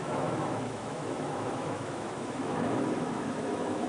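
An airliner's jet engines roaring steadily as it flies overhead.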